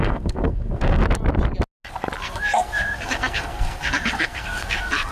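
Wind rumbling on the microphone for about two seconds. After a cut, a flock of mallard ducks quacks repeatedly while being fed on grass.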